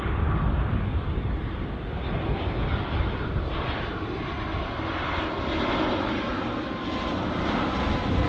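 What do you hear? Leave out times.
Twin jet engines of an Airbus A320-200 airliner on landing approach, gear down, passing low overhead.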